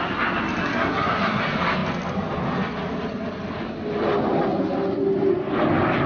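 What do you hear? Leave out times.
Lockheed Martin F-22A Raptor's twin F119 turbofan jet engines passing close by.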